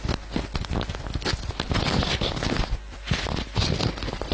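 Irregular run of knocks, clicks and rustles close to a microphone, the sort of handling and shuffling noise made as someone settles in at a desk, several sharp knocks among them.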